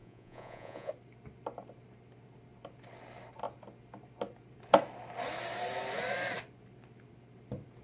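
DeWalt cordless drill/driver with a T10 security bit backing a screw out of the back of a TiVo Bolt's plastic case: two short whirs, then a longer run of about a second, about five seconds in, whose pitch rises, with sharp clicks of the bit and screw in between.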